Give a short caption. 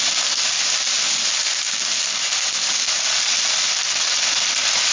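Sliced potatoes sizzling steadily in hot oil in a frying pan while they are stirred and turned with wooden chopsticks, with a few light clicks.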